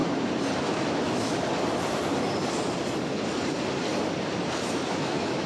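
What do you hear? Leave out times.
Freight train of autorack cars rolling past at close range: a steady rumble of steel wheels on rail.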